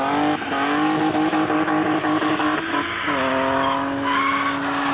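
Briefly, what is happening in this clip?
Drift cars' engines revving up and down again and again through long slides, over tyre noise and skidding on a wet track.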